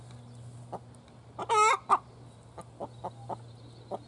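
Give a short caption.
A hen's egg-laying cackle.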